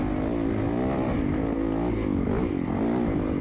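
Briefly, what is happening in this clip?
Yamaha YZ450FX dirt bike's single-cylinder four-stroke engine running under throttle, its pitch constantly rising and falling as the rider rolls on and off the gas.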